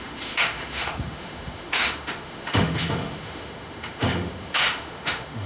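Scattered sharp knocks and clunks from work handling gear, with two duller thuds about two and a half and four seconds in.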